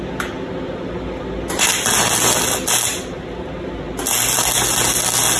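Electric arc welding chain links to a steel sheet: two spells of loud crackling, each about a second and a half long, the first about one and a half seconds in and the second about four seconds in, with a low hum from the welder under each.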